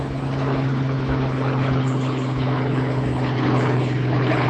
Howwell Wood, Hemsworth, UK - Helicopter flies over wood
In the wood one evening before sunset for Foley purposes, gathering some bird sounds which were drowned out by a passing helicopter.
Recorded with Zoom H1